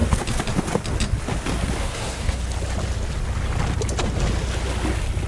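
Boat at sea with its engine running steadily underneath a rush of wind and water, broken by many short splashes and buffets.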